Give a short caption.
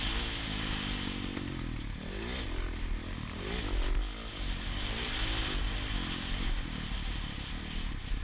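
Motocross dirt bike engine revving hard as the bike is ridden round a dirt track, its pitch repeatedly rising and falling as the throttle opens and closes.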